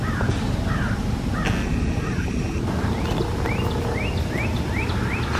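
Birds calling over a steady low rumble: a run of short rising chirps, about two a second, in the middle, then a brief harsh call near the end.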